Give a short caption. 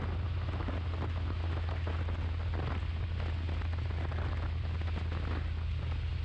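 Race car engine running steadily under load with heavy wind and road noise, a constant low drone with no change in pitch.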